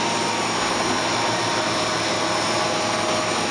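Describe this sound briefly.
BHS RP32 DSU32 industrial gearbox running on a test bench, driven by an electric motor with its oil pump on the housing.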